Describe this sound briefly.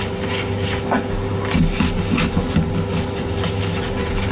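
Paper rustling and crinkling in irregular small clicks as hands fold and press creases into a paper airplane, over a steady low hum.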